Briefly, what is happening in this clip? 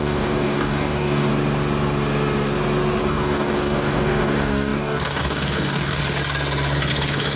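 Hydraulic jack hammer attachment on a tracked mini skid steer pounding and breaking concrete, over the machine's engine running. The sound changes abruptly a few times, where louder hammering stretches come and go.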